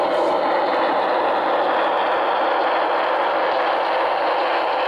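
HO-scale Union Pacific Big Boy 4-8-8-4 model steam locomotive running close by with its sound system on: a steady, dense rushing sound with no separate beats standing out.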